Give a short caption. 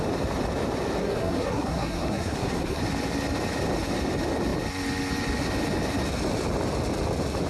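80cc bike's small engine running under way on a rough dirt track, its note drifting up and down with the throttle.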